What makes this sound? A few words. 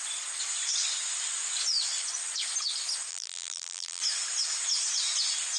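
insects and birds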